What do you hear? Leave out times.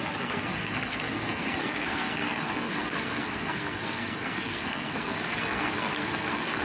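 Heavy rain falling steadily, a continuous even hiss of rain heard from behind a window.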